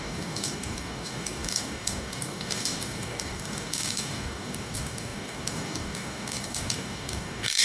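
Handling of blind-box packaging and small PVC figure parts: scattered light clicks and rustles, with a louder crinkle about seven and a half seconds in and another a second later.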